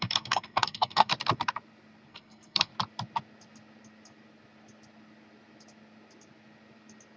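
Typing on a computer keyboard: a quick run of keystrokes for about two seconds, then a few more clicks about three seconds in, then near quiet with a faint steady hum.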